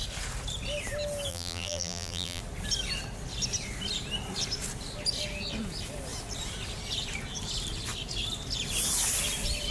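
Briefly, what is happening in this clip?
Several birds chirping and singing, many short high calls overlapping.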